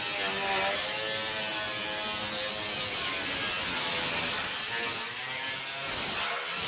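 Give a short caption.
Electric angle grinder with a cut-off wheel cutting through a sheet-steel truck fender, its motor pitch wavering up and down as it loads under the cut.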